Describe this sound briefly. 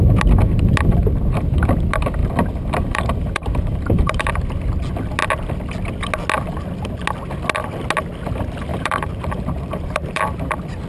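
Small waves slapping against a plastic Hobie kayak hull.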